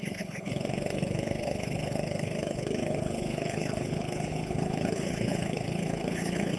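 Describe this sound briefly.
Go-kart engine heard on board, running hard through the corners.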